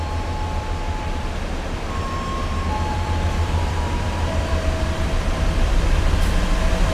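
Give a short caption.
Prameks diesel multiple unit pulling in along the platform.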